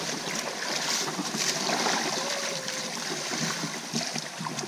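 River water splashing and sloshing as buckets of water are thrown over elephants bathing in the muddy river.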